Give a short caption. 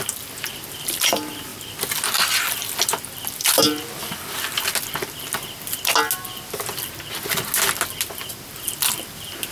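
Garlic, chilli and onion being ground on a flat stone slab (silauta) with a hand-held grinding stone.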